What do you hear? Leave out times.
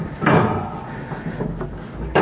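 Metal grill grate being set down into a kamado barbecue and shifted into place, clanking several times with a short metallic ring.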